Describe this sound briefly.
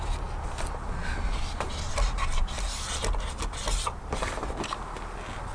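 Light scrapes and taps of hand work on a corrugated metal roof around a stove pipe's rubber boot.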